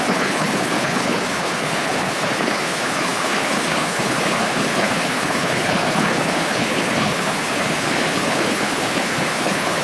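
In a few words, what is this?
ocean waves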